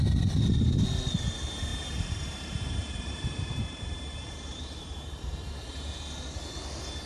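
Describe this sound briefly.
Small electric radio-controlled helicopter (Green Machines F45) flying, its motor and rotors giving a steady high whine that rises and falls in pitch as the throttle changes.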